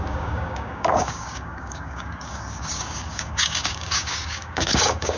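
Paper pages of a colouring book being handled and turned: a few short rustles and scrapes, the loudest about half a second in and again about four and a half seconds in, over a low steady hum.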